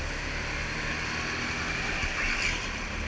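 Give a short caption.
Go-kart motor running hard on a lap, heard from on board; its pitch rises and falls slowly as the kart speeds up along the straights and slows for the corners.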